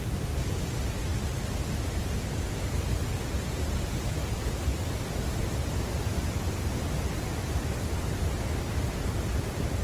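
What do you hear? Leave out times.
Steady rushing of a large waterfall, the Genesee River's Middle Falls with a drop of over 300 feet, and its spray.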